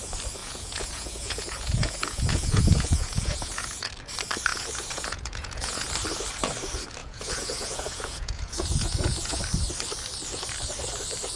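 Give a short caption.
Aerosol spray paint can hissing in long bursts with short breaks between strokes, as white paint is sprayed onto a brick wall to fill a throw-up. A few brief low rumbles come in now and then.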